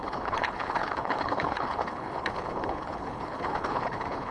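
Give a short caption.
Bicycle riding over packed snow: a steady crunching hiss from the tyres in the snow, with scattered sharp clicks and rattles from the bike at irregular moments.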